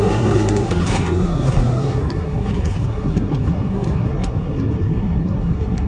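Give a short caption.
Dodge Charger SRT Hellcat's supercharged 6.2-litre HEMI V8 accelerating, heard from inside the cabin.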